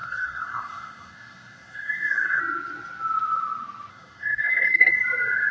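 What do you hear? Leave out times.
A person whistling a tune in held and sliding notes, phrase by phrase with short pauses between.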